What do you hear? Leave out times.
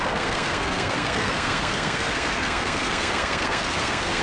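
Steady rush of wind and road noise from a car moving at highway speed, with wind buffeting the microphone.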